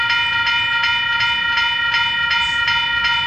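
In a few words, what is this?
crossing bell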